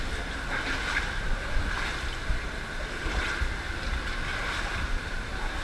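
Water sloshing and lapping as people wade through deep water, with small irregular splashes over a steady hiss.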